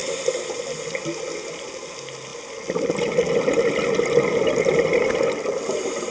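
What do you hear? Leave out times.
Scuba diver breathing through a regulator underwater.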